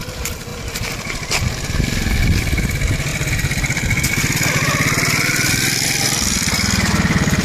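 A small vehicle engine running, getting louder over the first half with its pitch rising, then holding steady.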